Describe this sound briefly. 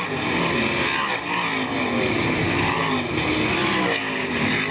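A field of dirt-track sprint cars racing past, their V8 engines loud and continuous, each pass swelling and falling in pitch as the cars go by and into the turn.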